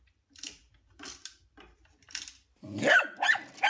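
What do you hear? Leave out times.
Scattered knocks and taps as a stick held in a French bulldog's mouth bumps against a door frame.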